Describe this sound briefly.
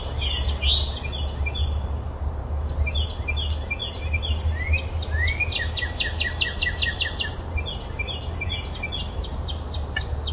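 Songbirds singing.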